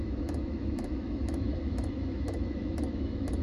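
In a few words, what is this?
fuel pump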